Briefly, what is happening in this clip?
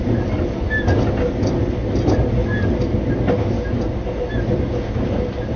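Taiwan Railway EMU400 electric multiple unit running at speed, heard inside the passenger car.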